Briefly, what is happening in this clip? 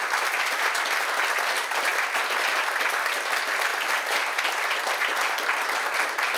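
Audience applauding steadily, a dense run of many hands clapping at once.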